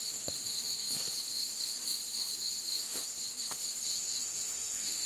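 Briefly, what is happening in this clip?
Night crickets chirping.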